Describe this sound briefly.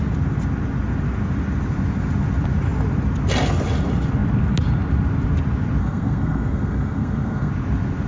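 Basketball bouncing on a hard outdoor court.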